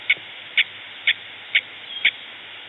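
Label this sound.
animal call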